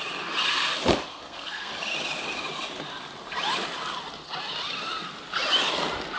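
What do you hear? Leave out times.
Traxxas Slash 4x4 RC car driving on a sand track: its electric motor and geartrain whine.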